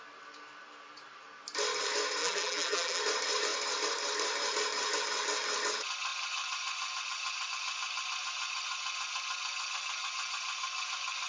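NEMA 17 stepper motor turning the tape-wrapping ring through its belt, running with a steady whine and a fast rattle. It starts about one and a half seconds in and changes pitch abruptly about five and a half seconds in.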